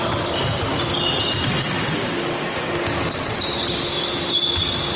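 A basketball being dribbled on a sports-hall court, with many short, high squeaks of players' basketball shoes on the floor.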